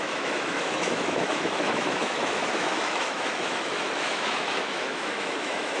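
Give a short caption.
Freight train's cars rolling past at close range: a steady rumble of steel wheels on rail with clickety-clack over the rail joints.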